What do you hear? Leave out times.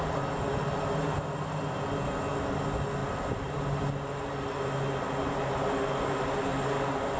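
Aircraft engines running: a steady, loud drone with a few held tones.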